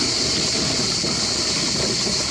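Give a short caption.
Water pouring from a tilted metal bucket into the narrow necks of plastic bottles, a steady trickle, over a constant high-pitched insect chorus.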